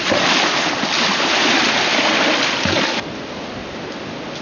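Water splashing and sloshing as a swimmer moves through the shallows after a rope-swing jump, with two sharp knocks. The noise cuts off abruptly about three seconds in.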